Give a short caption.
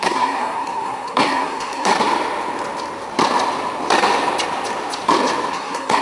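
Tennis ball struck by rackets and bouncing on a hard court in a rally.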